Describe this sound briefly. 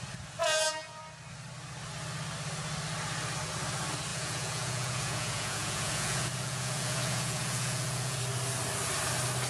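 WDG4 diesel-electric locomotive's EMD two-stroke engine running under load as it hauls a freight train past, growing louder as it nears.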